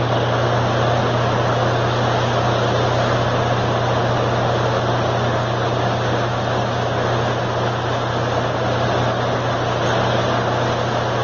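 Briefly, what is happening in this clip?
Steady low electrical or fan hum with an even hiss over it, unchanging throughout.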